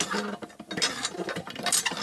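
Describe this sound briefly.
Miniature hand pump being worked by its lever, clicking and creaking with each stroke.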